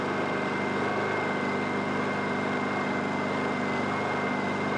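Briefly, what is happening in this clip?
Honda EU16i inverter generator's small single-cylinder four-stroke engine running steadily with a high whine, back in running order after a fault from water-contaminated fuel and a rusted carburettor.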